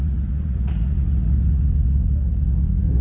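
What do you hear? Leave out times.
Motor vehicle engine running close by.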